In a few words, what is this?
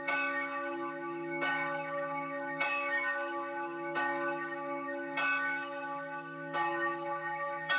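church bell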